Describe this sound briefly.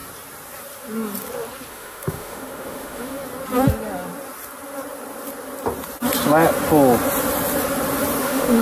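Honeybees buzzing around an opened hive, a steady hum with the pitch sliding up and down as single bees fly close past. Several sharp knocks and clicks.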